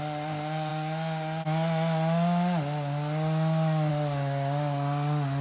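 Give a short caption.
Gasoline chainsaw running at high revs while cutting up fallen tree trunks, its pitch dropping briefly and climbing back several times as it works through the wood.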